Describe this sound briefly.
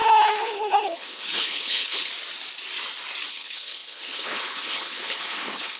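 Dry fallen leaves rustling and crunching steadily as a small child moves about in a leaf pile, with a few short high child's squeals and vocal sounds.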